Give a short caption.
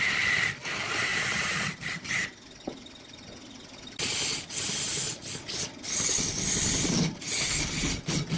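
A turning tool cutting into a spinning block of wood on a wood lathe: a scraping, shaving noise in a series of short passes that start and stop abruptly.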